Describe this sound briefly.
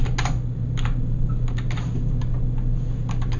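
Typing on a computer keyboard: quick, irregular runs of key clicks with short pauses between, over a steady low hum.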